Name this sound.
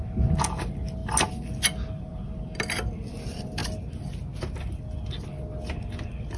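camshaft adjuster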